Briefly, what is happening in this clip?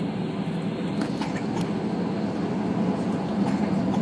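Cabin noise inside an Airbus A320-216: a steady rumble with a low hum from its CFM56 engines, growing steadily louder as the engines power up for take-off, with a few faint clicks.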